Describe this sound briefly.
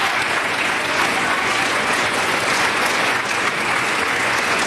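Audience applauding steadily, with scattered shouts and whoops from the crowd in the first part.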